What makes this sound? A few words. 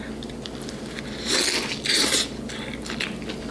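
chewing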